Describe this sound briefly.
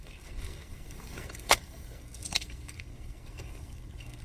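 Low rumbling wind noise on a body-worn camera microphone.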